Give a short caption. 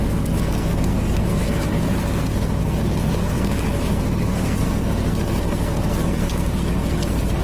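Small motorboat under way: its engine running steadily with a low hum, and water rushing and splashing along the hull.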